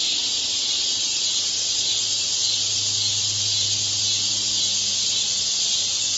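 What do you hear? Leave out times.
Insects chirring in a faint, steady, high-pitched chorus with a fast pulsing trill.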